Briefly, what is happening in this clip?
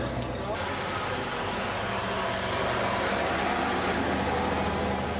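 A motor vehicle engine running steadily close by.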